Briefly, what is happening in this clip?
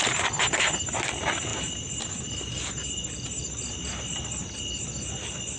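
Night chorus of crickets and other insects: a steady high trilling with a faster pulsing note above it. Brief rustles and a few sharp clicks break in.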